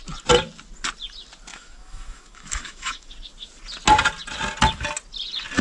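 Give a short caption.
Hollow concrete and clay building blocks being handled and set down, knocking and clinking against each other in a string of separate sharp knocks, some with a brief ringing clink.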